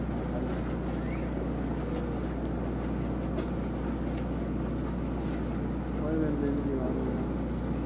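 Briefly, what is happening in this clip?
A boat's motor running steadily.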